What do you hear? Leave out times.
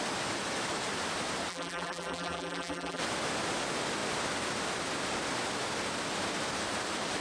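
Waterfall pouring: a loud, steady rush of falling water with no let-up.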